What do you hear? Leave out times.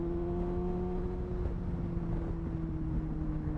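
Yamaha FZ6 inline-four motorcycle engine pulling steadily at road speed, its pitch slowly climbing and easing with the throttle.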